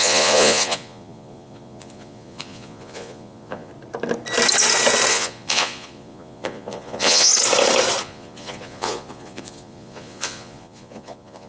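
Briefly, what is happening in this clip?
Small clicks and rustles of hands working wiring and plug connectors inside a generator frame.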